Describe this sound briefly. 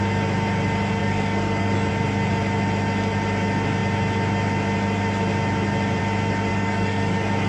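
Metal lathe running at a steady speed: an even hum with a higher whine over it.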